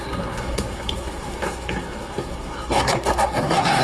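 A coin scratching the coating off a scratch-off lottery ticket in quick rasping strokes. It is quiet apart from a few faint ticks at first, and the rapid scraping starts about three seconds in.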